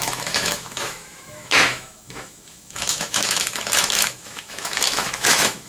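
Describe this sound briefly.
Clear plastic toy wrapper crinkling and rustling as it is handled and torn open, in irregular bursts, with a few sharp cracks or knocks.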